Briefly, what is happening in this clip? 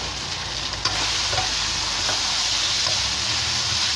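Rice frying and sizzling in a non-stick wok in dark soy sauce, stirred and tossed with a spatula that scrapes and taps the pan.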